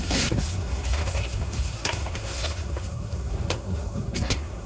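Wood fire burning in a camping wood stove: a low steady rumble with a few sharp crackles and clicks.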